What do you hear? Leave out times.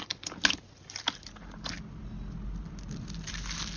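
Hands squishing and kneading slime, first a clear slime packed with foam beads: dense irregular wet crackling and popping. Later a steady low hum sits under the crackling.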